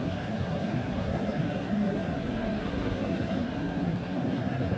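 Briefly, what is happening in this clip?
Several clone-class dirt-track racing karts with small single-cylinder four-stroke engines running at racing speed, their engines blending into one steady, overlapping drone.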